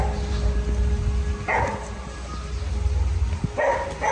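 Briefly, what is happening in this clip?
Baby monkey crying in short, high squeals.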